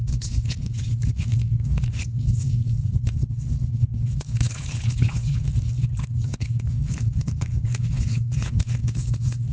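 Loud, steady low electrical hum with irregular crackles and clicks, like a buzzing audio line.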